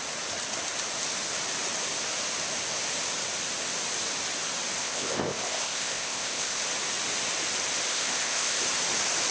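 Ocean surf breaking and washing up the beach: a steady, even rush of waves.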